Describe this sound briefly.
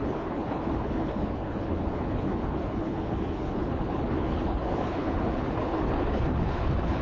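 Wind buffeting the microphone over a steady rumble of city and railway traffic.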